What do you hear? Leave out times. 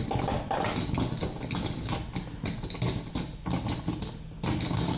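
T15 screwdriver turning screws out of the plastic back of a Nonin 7500 pulse oximeter monitor: irregular small clicks and light metal-on-plastic scraping.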